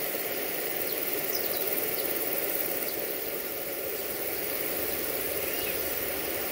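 Outdoor ambience: a steady, even background noise with faint, short bird chirps scattered over it.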